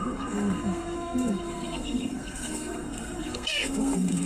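Young kitten, about six weeks old, meowing in short calls, with one loud, high meow about three and a half seconds in.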